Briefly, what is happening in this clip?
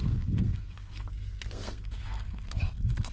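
Shallow water splashing and sloshing in irregular bursts as people wade and grope through it, catching fish by hand.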